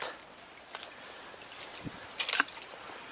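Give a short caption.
Small trout stream trickling.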